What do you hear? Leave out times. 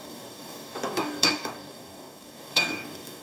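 Wooden spatula stirring chicken pieces in a metal pot, with irregular knocks and scrapes against the pot, some leaving a short ring, over a steady frying sizzle.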